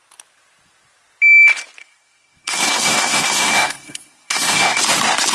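A shot timer's short loud beep, then two strings of rapid gunfire with a brief pause between them: about a second of shots, then a longer string running on. The shots come too fast, as the shooter puts it.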